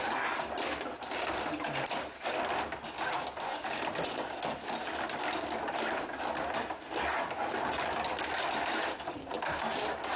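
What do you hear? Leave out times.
Rod-operated table hockey game in play: a continuous rapid clatter of the control rods being spun and pushed, the plastic players rattling in their slots and the puck knocking against sticks and boards.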